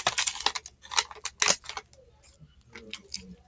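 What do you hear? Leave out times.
Hershey's milk chocolate with almonds bar being unwrapped.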